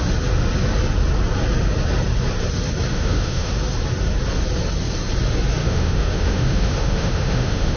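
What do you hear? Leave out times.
A loud, steady machine noise, a deep rumble under an even rushing hiss, that runs without change.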